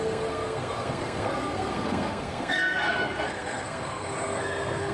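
Car body-shop machinery: industrial robot arms moving with whining servo motors over a steady mechanical hum, with a brief high squeal about three seconds in.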